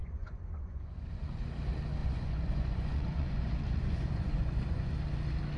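A boat engine running steadily with a low hum, under wind noise on the microphone that grows louder from about a second in.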